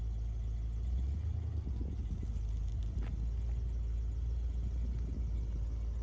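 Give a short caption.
1979 GMC K20 pickup's engine running as the truck is driven slowly and repositioned.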